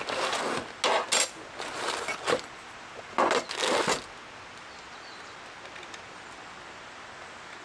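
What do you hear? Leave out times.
Camp gear being handled on a metal camp table: scattered clinks and knocks.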